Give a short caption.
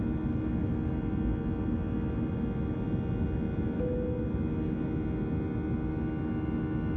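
Airbus A320's turbofan engines at climb power, heard inside the cabin over the wing during the initial climb after takeoff: a loud, steady drone with several steady tones running through it.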